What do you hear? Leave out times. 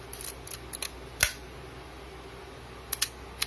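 Mechanism of a vintage Agfa Super Silette-L camera clicking as its controls are worked.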